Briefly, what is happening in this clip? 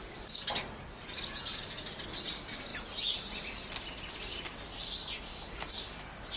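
Songbirds chirping.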